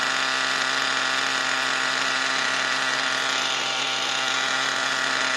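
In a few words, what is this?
RC engine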